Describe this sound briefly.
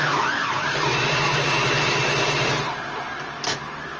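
Domestic electric sewing machine stitching in three runs.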